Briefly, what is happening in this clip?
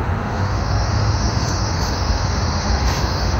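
Outdoor ambience with a steady low rumble.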